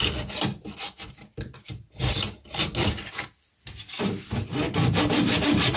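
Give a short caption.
A bare saw blade worked back and forth in rapid short strokes, cutting through the wooden dowels under a bath side panel.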